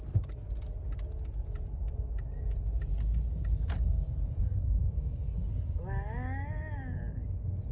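Steady low road and engine rumble heard from inside a moving car's cabin, with a light knock about half a second in. About six seconds in, a person's voice hums briefly, rising and falling in pitch for about a second.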